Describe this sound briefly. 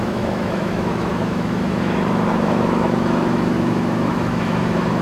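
A motor engine running steadily with a low, even drone.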